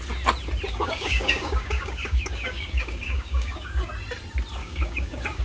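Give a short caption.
A flock of chickens clucking and calling in scattered short calls while they feed, over a steady low rumble.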